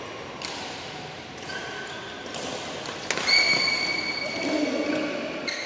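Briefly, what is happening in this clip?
Badminton rally: rackets striking the shuttlecock several times, with sneakers squeaking on the court mat.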